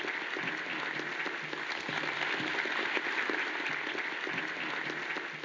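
Audience applauding steadily in a lecture hall, fading out at the very end.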